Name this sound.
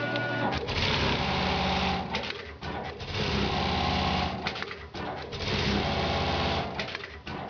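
sewing machine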